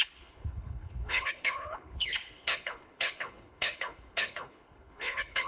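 Indian ringneck parakeet mimicking a cat's meow: a quick series of about ten short meow-like calls, several of them sliding down in pitch.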